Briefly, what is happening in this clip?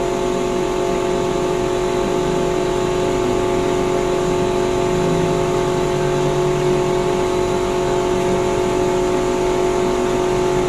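An engine running steadily: a loud, even hum with several held tones.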